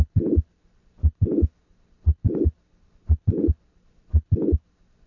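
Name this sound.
heartbeat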